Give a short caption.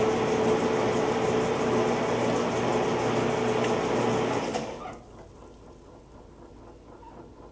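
Montgomery Ward FFT-6589-80B top-load washer agitating a full tub of water and clothes: a loud, steady motor and transmission hum with a quick even pulse from the agitator strokes and water sloshing.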